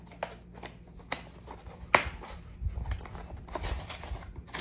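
A taped cardboard box being opened by hand: the flap and tape pulled apart in a series of scrapes, rustles and sharp snaps, the loudest crack a little after two seconds in.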